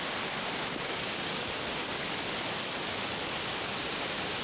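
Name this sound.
ocean surf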